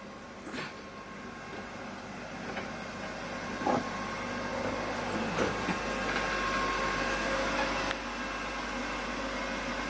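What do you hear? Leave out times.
Steady hum of running machinery in a yacht's engine room.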